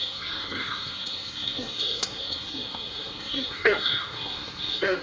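Night chorus of high-pitched chirps, evenly repeated at about two a second. Under it are scattered short, soft rustling sounds, the loudest a sharp one about three and a half seconds in.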